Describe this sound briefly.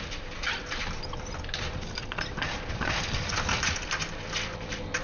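Dense, irregular crackling and snapping over a low rumble, with a faint steady hum underneath.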